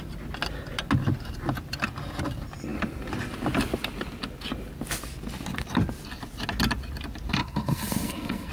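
Light plastic clicks and rustling as the bulb socket and wiring connector of a 2005 Mazda 3's cigarette lighter are handled and pressed together. One sharp click about six seconds in is the loudest.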